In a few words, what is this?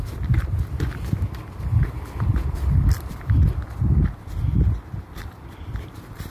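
footsteps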